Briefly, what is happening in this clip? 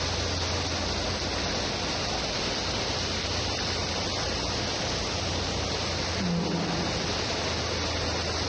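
Heavy rain falling, a loud steady hiss with a low rumble underneath.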